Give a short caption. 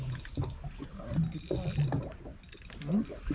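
Spinning fishing reel being worked against a hooked fish, its drag and gears clicking in short spells.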